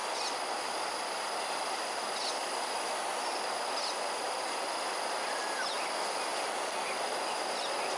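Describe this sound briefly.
Steady outdoor ambience: an even rushing noise under a constant high insect drone, with scattered short chirps and faint clicks now and then.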